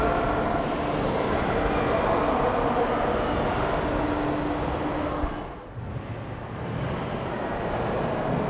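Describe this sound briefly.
Busy indoor ambience of a large, echoing museum hall.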